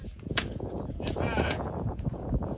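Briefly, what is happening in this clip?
Sharp cracks of .22 rimfire rifle shots, many of them at irregular intervals, over heavy wind rumble on the microphone.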